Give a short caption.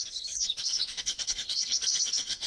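Sunbird lure recording: dense, rapid high-pitched chirps and trills, nearly continuous.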